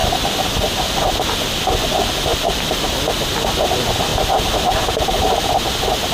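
Toshiba Camileo X Sports action camera's built-in microphone recording a faint steady hiss with scattered small clicks and scratchy rustles while the camera is carried. This is the camera's own noise, which the reviewer counts as a flaw.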